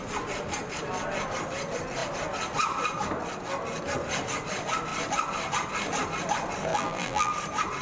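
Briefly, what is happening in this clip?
Hand hacksaw cutting a 1-inch metal pipe clamped in a bench vise, the blade going back and forth in steady, continuous strokes.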